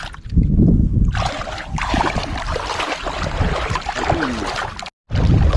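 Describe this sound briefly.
Shallow water sloshing and splashing around bare feet wading through it, with a steady rushing noise.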